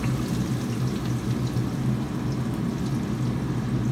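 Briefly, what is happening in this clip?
Kitchen cooking sounds: a steady low hum with many light, scattered ticks and drips, thickest through the first two-thirds.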